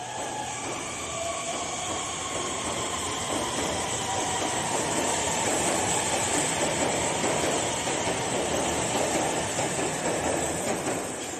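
Metro train pulling out along the track past the platform: the rumble and rail noise of its wheels on the track build steadily, are loudest in the middle and ease slightly near the end.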